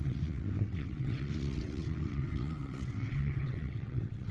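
Motocross dirt bike engines running on the race track, their pitch wavering up and down.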